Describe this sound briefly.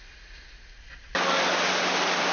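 A quiet low rumble.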